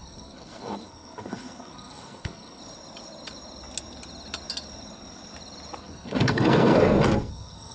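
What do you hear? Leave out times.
A Renault Kangoo's sliding side door being rolled, two loud rushing slides.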